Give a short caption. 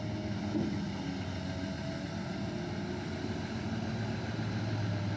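Diesel engines of a BEML BE1000-1 mining excavator and a BEML BH60M dump truck running steadily under load.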